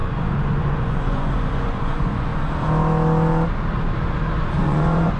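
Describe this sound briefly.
Honda Civic Si's 2.0-litre four-cylinder engine and road noise heard inside the cabin while cruising at a steady speed, a constant low hum and rumble.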